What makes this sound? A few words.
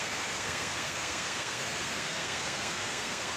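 floodwater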